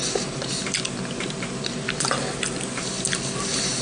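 Close-miked biting and chewing of a frosted Pop-Tart pastry, with a few sharp crunches, the loudest about a second in.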